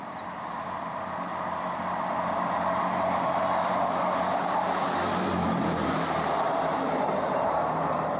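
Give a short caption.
Class 158 diesel multiple unit approaching and passing close: its diesel engine and wheels on the rails grow steadily louder to a peak.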